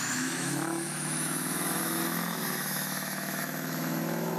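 Ford Super Duty pickup's turbodiesel engine running hard under heavy load as it pulls a weight sled, with a steady engine note and a high whine that rises in pitch over the first couple of seconds and then holds.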